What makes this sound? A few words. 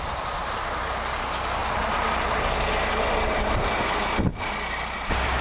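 background noise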